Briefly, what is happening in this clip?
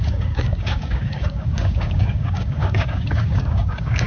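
Grey horse trotting on a dirt arena: rhythmic panting breaths with light clicks of hooves and tack, over a steady low rumble.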